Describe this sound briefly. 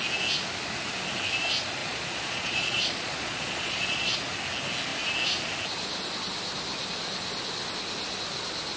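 Forest insects calling.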